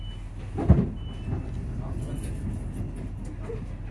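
Cabin sound of a ScotRail Class 334 electric multiple unit: a steady low hum from the train, with a loud thump about a second in and two short high beeps in the first second and a half.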